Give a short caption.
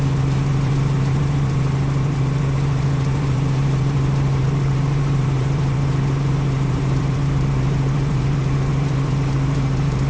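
Helicopter in flight: a loud, steady drone with a strong low hum.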